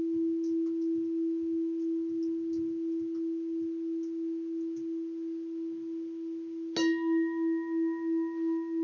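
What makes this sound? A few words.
bell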